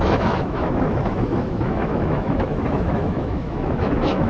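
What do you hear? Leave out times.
Wind buffeting the microphone of a camera on a moving vehicle: a steady low rumble, with brief hissy gusts a few times.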